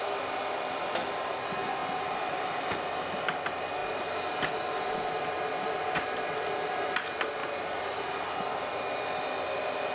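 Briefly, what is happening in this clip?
Bitmain Antminer S19j Pro bitcoin miner's cooling fans running at full speed, muffled inside a closed, insulated food-cooler box. The sound is a steady fan rush.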